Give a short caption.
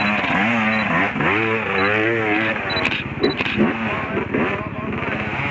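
Dirt bike engine revving up and down, its pitch rising and falling, as the bike works down a steep rutted dirt chute. Voices can be heard alongside it.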